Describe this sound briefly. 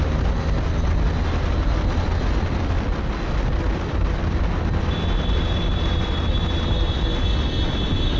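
Motorcycle fitted with an aftermarket exhaust running at road speed, its engine note rising and falling as it accelerates, under heavy wind rumble on the microphone.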